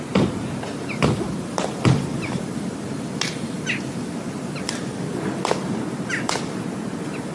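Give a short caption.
In-ground trampoline being bounced on.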